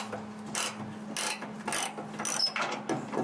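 Socket ratchet wrench clicking in short repeated strokes, about one and a half a second, as it turns a nut welded onto a rusted door-hinge screw. A steady low hum runs underneath.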